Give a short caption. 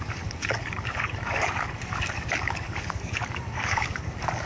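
Hands groping and splashing in shallow muddy water.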